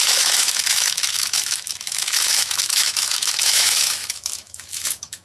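A clear plastic packaging bag crinkling and rustling as it is opened and the fabric is pulled out. The sound is loud and continuous for about four seconds, then dies away near the end.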